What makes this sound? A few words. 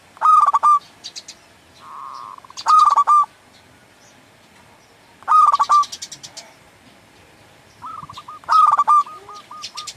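zebra dove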